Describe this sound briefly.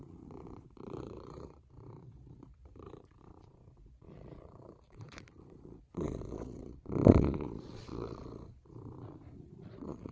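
Domestic cat purring up close, in a steady rhythm of breaths.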